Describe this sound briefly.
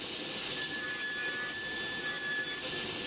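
Table saw running, its blade first spinning free with a steady whine.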